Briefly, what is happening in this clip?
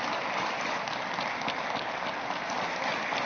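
Congregation applauding.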